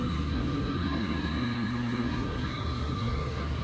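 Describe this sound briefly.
A steady hum with many even overtones under a low rumble, holding constant throughout.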